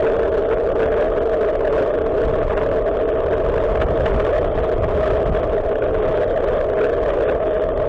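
Steady, loud rumbling noise of wind and road vibration on an action camera's microphone while cycling.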